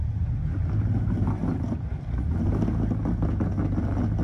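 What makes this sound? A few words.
jeep engine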